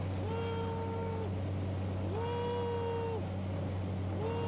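Steady low drone of a small propeller plane's engine heard from inside the cabin. Over it, a steady tone sounds three times, each about a second long and about two seconds apart.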